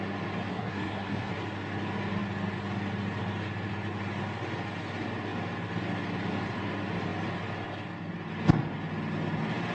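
Several electric cooling fans running steadily in a room: a constant hum with an even rushing noise. One sharp click comes about eight and a half seconds in.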